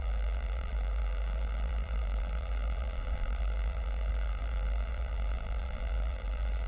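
Steady low hum with an even hiss over it, unchanging throughout: the background noise of the recording setup, with nobody speaking.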